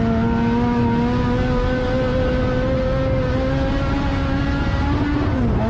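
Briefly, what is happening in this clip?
In-car sound of a dirt-track race car's engine on a qualifying run.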